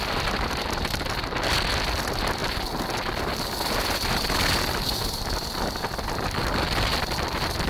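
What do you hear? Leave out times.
Kite buggy rolling over a shingle beach: a continuous loud rush of wheels on pebbles and wind on the microphone, with a steady high whine throughout.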